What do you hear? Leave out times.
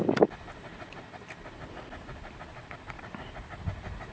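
A dog panting steadily.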